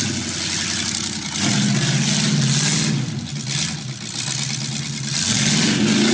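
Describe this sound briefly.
Lifted mud-tyred pickup truck's engine revving hard in a mud pit, its pitch rising and falling again and again as the tyres spin and sling mud.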